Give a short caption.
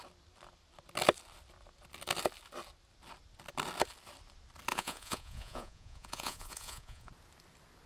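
A series of short, crisp crunches and crackles: a knife cutting through grill-toasted bread into croutons on a wooden cutting board, with dressed lettuce leaves being tossed by hand.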